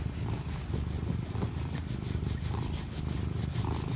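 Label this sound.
cat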